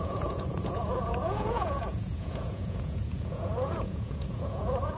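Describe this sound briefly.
RGT EX86100 V2 scale RC crawler's electric motor and gear train whining in short throttle bursts, the pitch rising and falling as it climbs wet rocks, with brief pauses between bursts. A steady low rumble runs underneath.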